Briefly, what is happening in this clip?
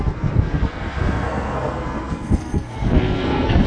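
Jet airliner's engines on landing approach: a steady loud rumble with a single whine that slides slowly down in pitch as the plane passes.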